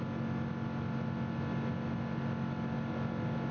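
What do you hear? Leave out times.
Steady cabin drone of a Boeing 777-200ER in flight, heard from a window seat: the Rolls-Royce Trent 892 turbofans' even hum with several held tones over the rush of air past the fuselage.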